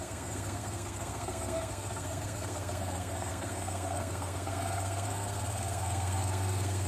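Motorcycle engine running steadily while riding, getting a little louder toward the end.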